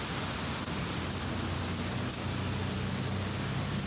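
Steady outdoor background hiss with a low, steady hum beneath it and two faint ticks, about a second in and near the end.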